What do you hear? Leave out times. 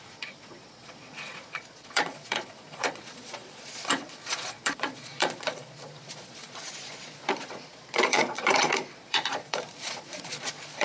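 Irregular metallic clicks, clinks and rattles of steel parts being handled and fitted: ball bearings and nuts on the bolts of a homemade bending jig clamped in a bench vise, and a bicycle crank arm being mounted.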